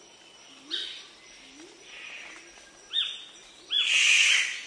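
Birds calling: a low, short, rising call repeats about every half-second, joined by short higher chirps in the last two seconds. A loud rushing burst comes about four seconds in.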